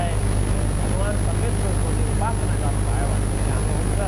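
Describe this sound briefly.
A man talking steadily over a loud, constant low hum, with a thin high-pitched whine.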